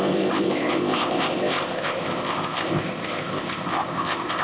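Club 500 electric model racing boats running on the water: a steady whine from their small electric motors, strongest in the first couple of seconds, then easing a little as they move off.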